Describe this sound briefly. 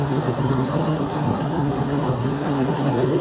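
Steady background noise with no distinct events.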